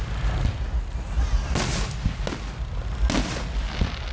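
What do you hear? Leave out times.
Aerial firework shells bursting in an irregular string of about a dozen sharp bangs, with crackling and a low rumble between them.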